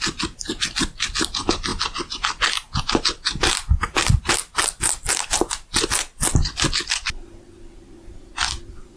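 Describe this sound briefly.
Guinea pig biting and chewing crisp celery sticks close to the microphone: rapid, crisp crunching clicks.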